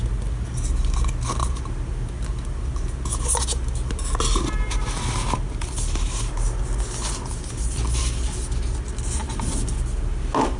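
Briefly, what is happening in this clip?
Hands handling a paperboard tube package: scattered soft rubbing and scraping of the cardboard as it is turned over and its lid taken off, over a steady low hum.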